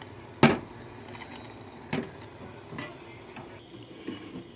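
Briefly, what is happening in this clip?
Coca-Cola boiling in a stainless steel saucepan on a gas burner: irregular pops and ticks over a faint background hiss.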